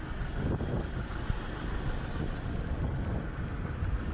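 Wind buffeting the microphone in gusts, a dense low rumbling rush.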